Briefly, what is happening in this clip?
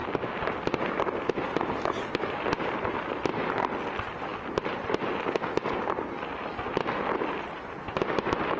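Fireworks display: aerial shells bursting with a dense, continuous crackle of many small pops.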